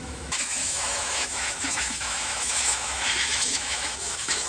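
After a brief engine hum, a compressed-air blow gun starts suddenly, about half a second in, and hisses loudly as it blasts dust out of a telehandler's radiator and cooler pack. The hiss wavers as the nozzle moves across the fins.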